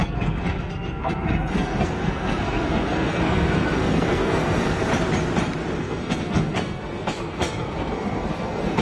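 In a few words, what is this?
diesel locomotive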